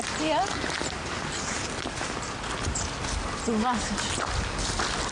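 Footsteps on dry, stony dirt and grass: irregular light scuffs and clicks as someone walks.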